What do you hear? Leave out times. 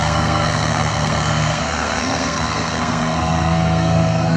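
Large radio-controlled SU-29 aerobatic model plane's 3W 170 cc petrol engine and propeller in flight, the drone bending up and down in pitch as the plane passes and manoeuvres.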